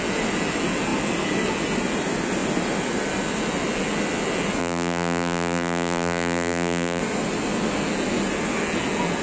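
Kemei cordless electric hair clipper running steadily close by, a continuous motor buzz as it cuts hair.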